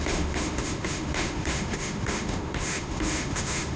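Chalk rubbing on a chalkboard in quick back-and-forth shading strokes, about four or five strokes a second, quiet.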